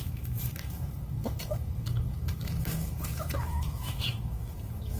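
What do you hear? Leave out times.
Hens pecking at pumpkin scraps on mulch.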